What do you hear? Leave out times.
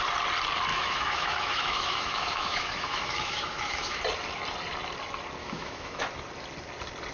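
Plant dye liquid pouring from a stainless steel pan through a metal sieve into a plastic bowl.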